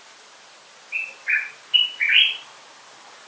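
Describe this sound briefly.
Common bulbul (Pycnonotus barbatus) singing.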